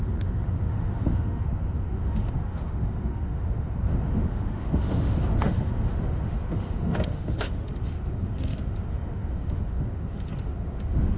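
Steady low rumble of wind buffeting the microphone, with scattered small clicks and rattles as a hooked smallmouth bass and its lure are handled.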